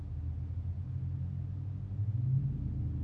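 Low engine rumble of a motor vehicle, growing gradually louder.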